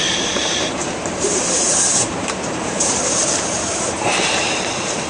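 Nylon 550 paracord sliding and rubbing as it is pulled through a tight knife-handle wrap: three short swishes about a second apart.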